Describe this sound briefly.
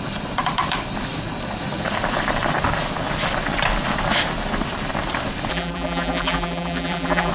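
Broth boiling steadily in a stainless steel saucepan.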